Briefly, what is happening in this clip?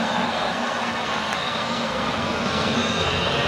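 Loud, steady aircraft engine noise.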